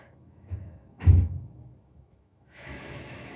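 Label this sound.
breathing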